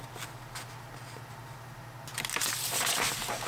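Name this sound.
paper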